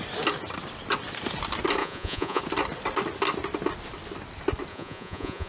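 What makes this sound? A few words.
fish handling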